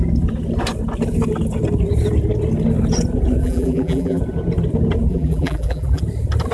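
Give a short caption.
Jeep Wrangler engine running steadily at low revs while driving over a rough trail, with scattered knocks and clicks from the vehicle as it moves.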